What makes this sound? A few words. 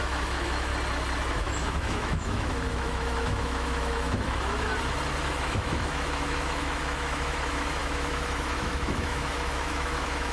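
truck engine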